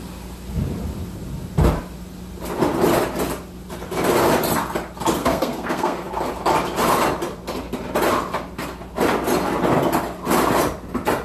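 Frying pan and kitchen utensils being handled: a sharp knock about one and a half seconds in, then a run of irregular scraping and clattering, and another knock near the end.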